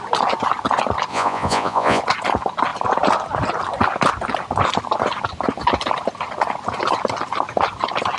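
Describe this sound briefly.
Horses walking on a gravel road, a steady, uneven run of hoof clops and crunches from several hooves.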